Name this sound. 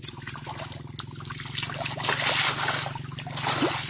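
water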